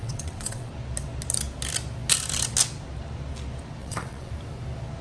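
Sharp clicks and short scrapes of small repair tools on a smartphone: a quick run of them in the first three seconds, the loudest near the middle, and one more click about four seconds in, over a steady low hum.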